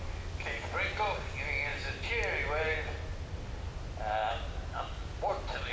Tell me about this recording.
the steve henshaw gold cup 2022 ... 600 group two practice ... dpa 4060s on t-bar on tripod to zoom f6 ...